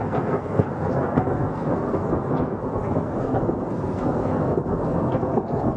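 Thunder rumbling, a long steady peal from a thunderstorm.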